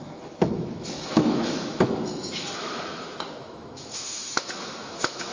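Several sharp knocks and clacks of carpentry work on plywood panels, irregularly spaced, with a short burst of hiss about three and a half seconds in.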